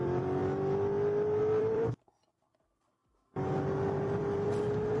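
Car engine accelerating, its note rising steadily. It cuts off abruptly about two seconds in, and after about a second of silence a second acceleration starts, again rising steadily.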